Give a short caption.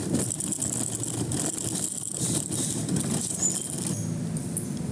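A steady low mechanical hum under a continuous rush of outdoor noise.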